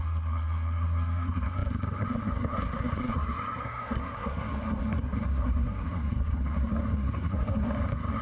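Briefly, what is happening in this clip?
Racing kart engine at full racing pace, its revs climbing along the straights and dropping away into the corners, several times over.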